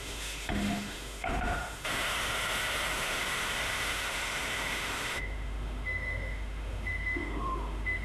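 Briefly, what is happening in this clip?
Chopped onion and sausage sizzling in hot oil in a frying pan.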